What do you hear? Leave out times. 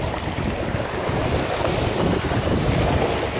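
Sea surf washing against shoreline rocks, with wind buffeting the microphone.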